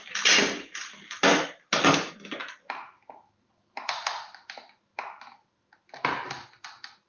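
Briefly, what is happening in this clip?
Plastic body of an Electrolux Ergorapido cordless stick vacuum being handled on a wooden workbench.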